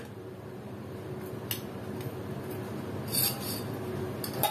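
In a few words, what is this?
pot and spatula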